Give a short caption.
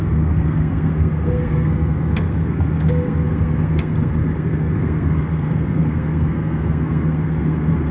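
Airbus A320-200 cabin noise from a window seat beside the wing-mounted turbofan engine while the airliner climbs: a steady, loud drone of engines and airflow with a strong low hum.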